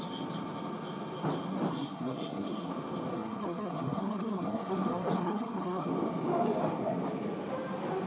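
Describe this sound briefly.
Interior of a Class 483 electric train, ex-London Underground 1938 tube stock, running along the pier track: a steady rumble with a thin motor whine and occasional clicks of the wheels over rail joints.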